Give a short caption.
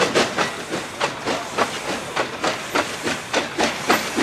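C2 narrow-gauge steam locomotive hissing steam.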